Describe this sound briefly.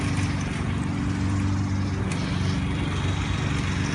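Golden retriever and Irish wolfhound play-fighting on grass: scuffling and pawing, with a few short sharp sounds.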